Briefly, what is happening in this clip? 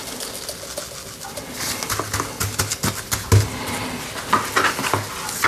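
Spice rub sprinkled from a shaker onto a slab of raw beef flat ribs and pressed in by gloved hands on a plastic cutting board: quiet, irregular pattering and light taps.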